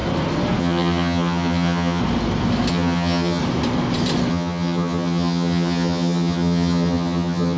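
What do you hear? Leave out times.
Scania OmniCity city bus heard from inside the passenger cabin while driving.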